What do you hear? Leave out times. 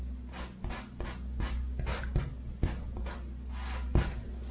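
Paintbrush stroking across a canvas: a run of about a dozen short scratchy strokes, over a steady low electrical hum.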